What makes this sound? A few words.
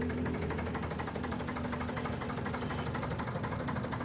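tractor engine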